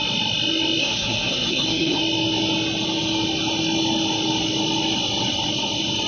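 LLDPE stretch film cast extrusion line running: a steady machine drone with a high whine and a low hum that cuts in and out a few times.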